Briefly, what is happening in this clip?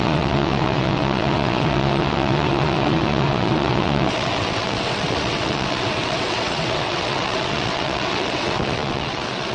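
Steady wind buffeting the microphone over rushing sea, with a low hum underneath.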